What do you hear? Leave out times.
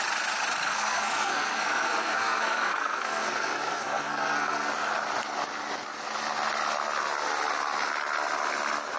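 Eurocopter EC145 twin-turbine helicopter running with its rotor turning, a loud steady noise.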